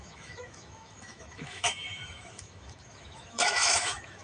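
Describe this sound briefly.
Water splashing and dripping into a steel bowl as a wet snap melon is rubbed clean by hand, with the washer's bangles clinking.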